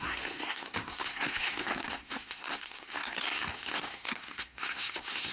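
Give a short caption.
Packaging crinkling and rustling in irregular bursts: a plastic bag holding a new saw chain and a brown paper sleeve around the guide bar being handled and opened.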